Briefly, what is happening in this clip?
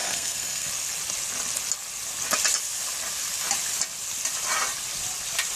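Masala gravy sizzling in a kadai as paneer cubes are tipped in from a steel bowl, with sharp clinks of metal against the pan.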